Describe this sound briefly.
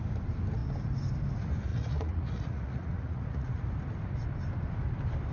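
Small 1/18-scale RC rock crawler with a 370 brushed motor running low and steady as it creeps over wet rocks, with two sharp clicks along the way.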